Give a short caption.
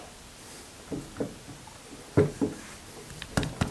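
Metal clinks, knocks and clicks of bolts and hand tools being handled while the bolts of a drill-press column riser block are started.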